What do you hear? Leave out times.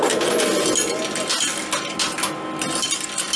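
Metal coins dropping and clinking in an arcade coin pusher machine, a steady scatter of small clicks and clatters, over the machine's steady background tones.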